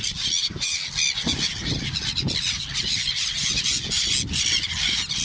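A large flock of gulls calling in a dense, overlapping chorus of short squealing cries as they crowd in to be fed, over a low rumble.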